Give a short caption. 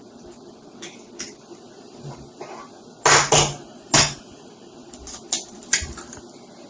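Eggs being cracked on the rim of a bowl: scattered short, sharp taps and shell crunches.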